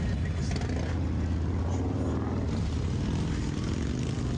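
Motorcycle engines running loud and close, one rising and falling in pitch around the middle as it is revved.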